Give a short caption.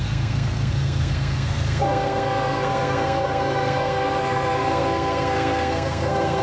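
Norfolk Southern freight train's diesel locomotives approaching with a steady low rumble.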